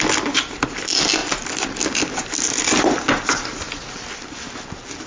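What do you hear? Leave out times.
Hook-and-loop (Velcro) fasteners ripping apart in short, irregular tears, with fabric and padding rustling, as a snowmobile helmet's cheek pads are pulled free.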